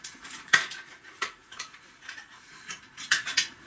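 Light, irregular clicks and taps of hard plastic parts of a large Transformers figure being handled and hooked into place.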